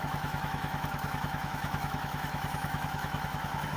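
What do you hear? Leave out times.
Electric sewing machine stitching down the edge of a cotton fabric strap.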